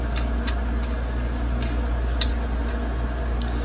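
A few faint, scattered metallic clicks as small nuts are threaded by hand onto the bolts holding an outboard motor's lower cowling, over a steady low hum.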